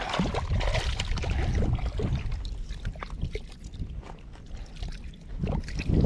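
Shallow water splashing and sloshing as a small catfish is let go at the water's edge, over a low rumble, with a few dull knocks near the end.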